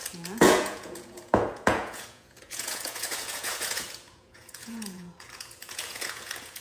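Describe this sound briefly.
Spoon scraping thick banana bread batter out of a glass mixing bowl and spreading it in a parchment-lined loaf pan: dense rapid clicking and rustling.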